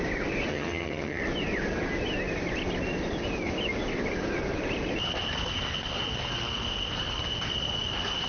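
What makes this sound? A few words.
birds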